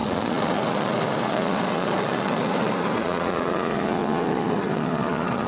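Wood-Mizer LX150 portable band sawmill running steadily with its engine at a constant pitch.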